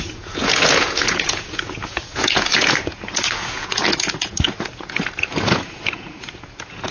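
Crinkling and rustling of a chocolate box's plastic tray and packaging being handled, in irregular short bursts.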